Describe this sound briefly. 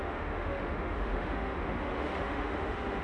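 Diesel coach engines idling in a bus terminal bay: a steady low rumble.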